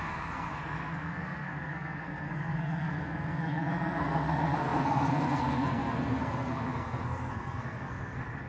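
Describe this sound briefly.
Road traffic on a multi-lane road.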